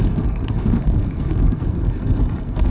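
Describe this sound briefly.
Wind buffeting the microphone of a camera on a moving mountain bike: a loud, steady low rumble.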